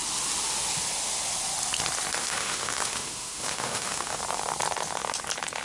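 Carbonated drink foaming out of a just-opened, shaken can: a steady fizzing hiss full of small crackling pops, with the foam spattering and dripping onto the floor.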